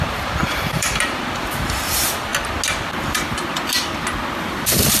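Adjustable wrench working a steel nut and bolt on an air-conditioner wall bracket: scattered sharp metal clicks, about half a dozen, with a short scraping rattle near the end.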